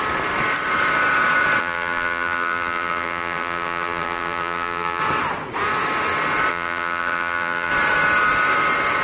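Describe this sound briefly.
Panasonic RULO robot vacuum running: a steady, high motor whine from its suction fan and brushes.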